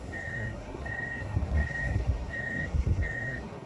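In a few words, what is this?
reversing alarm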